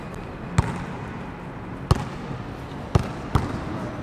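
Basketballs bouncing on a hard sports-hall floor: four separate thuds at uneven intervals.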